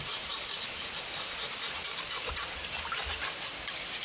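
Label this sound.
knife scraping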